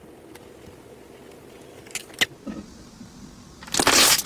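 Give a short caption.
Hands working slime.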